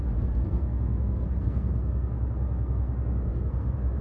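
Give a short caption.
Truck engine and tyre noise heard inside the cab at highway speed, a steady low drone.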